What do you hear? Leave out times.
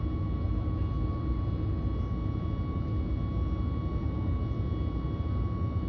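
Cabin noise of a Boeing 737 MAX 8 in flight, heard inside the cabin beside the wing: the steady rush of its CFM LEAP-1B turbofans and the airflow, with a thin steady high whine over it.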